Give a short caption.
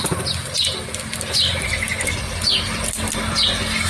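Small birds chirping over and over in short falling chirps, with a few sharp clicks of scissors snipping the bouquet's uneven stems.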